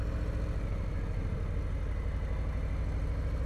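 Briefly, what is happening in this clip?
2019 Harley-Davidson Low Rider's Milwaukee-Eight V-twin engine running at low road speed, heard from the rider's seat.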